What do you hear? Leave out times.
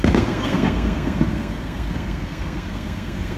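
Aerial fireworks display.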